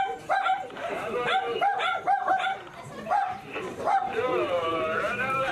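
A dog barking in quick runs of short, high barks, with people talking around it.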